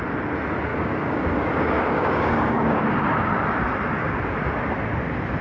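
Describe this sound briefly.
Road traffic on the street below.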